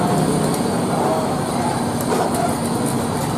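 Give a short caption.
Steady roar of a gas burner under a pan of soup, with a few light clinks of a ladle.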